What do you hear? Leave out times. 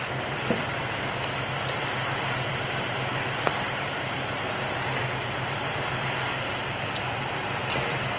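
Steady low hum of idling fire engines.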